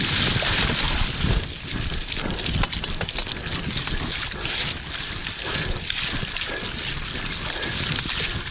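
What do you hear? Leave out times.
Wind buffeting the camera microphone over the rumble of mountain bike tyres on a rough dirt and mud track, with frequent sharp clicks and knocks from the bike rattling over the bumps.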